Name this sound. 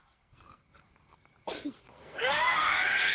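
scream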